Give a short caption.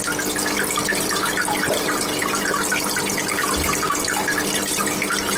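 Water trickling and dripping steadily in an aquarium set up as a flowing river, with many small rapid drips over a faint steady hum.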